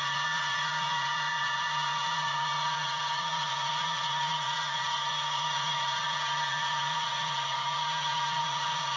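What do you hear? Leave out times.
Electric guitar laid flat and run through effects pedals, holding a steady, dense drone of many layered sustained tones while its knobs are turned.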